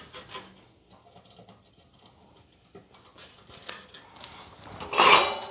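Small clicks and rustles of hands working a length of hookup wire. About five and a half seconds in comes a louder metallic clatter with a steady ring hanging after it, as tools are picked up from the bench.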